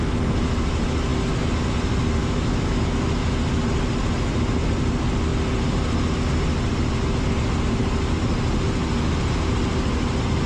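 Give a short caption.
Helicopter in steady cruise heard inside the cabin: engine and rotor noise, a loud, constant drone with an unchanging hum.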